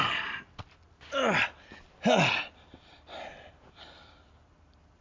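A man's wordless vocal sounds: three short exclamations, each falling in pitch like a sigh, the third the loudest, then quiet.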